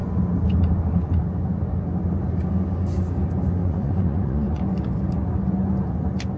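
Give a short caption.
Car driving on a highway, heard inside the cabin.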